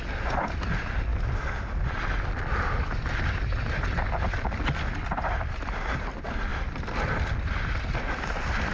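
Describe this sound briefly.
Wind buffeting the microphone during a fast mountain-bike descent, a steady heavy rumble with the rushing and rattling of the bike and tyres on the trail.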